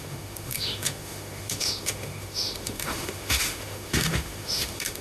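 Light, irregular clicks and taps of a resin AT-AT model being handled, its jointed legs moved and repositioned, with a quick cluster of clicks near the end.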